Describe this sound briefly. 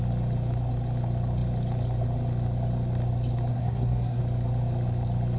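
Aquarium pump humming steadily, with a few faint ticks over it.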